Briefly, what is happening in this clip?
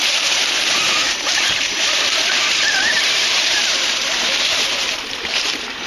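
Radio-controlled rock crawler trucks crawling through dry fallen leaves and over rocks.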